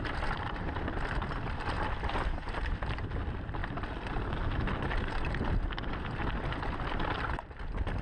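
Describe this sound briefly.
Mountain bike riding fast down a dirt and stone singletrack: tyres rolling and crunching over the trail, with frequent clicks and knocks as the bike rattles over bumps, and wind rumbling on the microphone.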